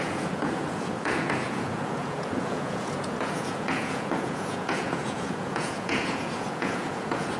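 Chalk writing on a chalkboard: a string of sharp, irregular taps, some drawn out into short scratchy strokes.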